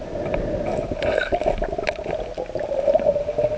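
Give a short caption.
River water heard underwater, a steady gurgling rush, with several knocks and scrapes of stones and gravel being shifted by a gloved hand on the riverbed.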